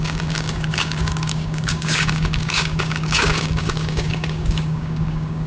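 Foil wrapper of a 2011 Panini Prestige football card pack torn open and crinkled by hand: a run of sharp crackling rustles, loudest around the middle.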